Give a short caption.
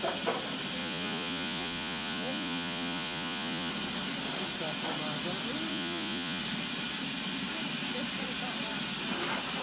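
Steam hissing steadily from BR Standard Class 4MT 2-6-0 steam locomotive 76079 standing at rest, a high, even hiss with faint voices underneath.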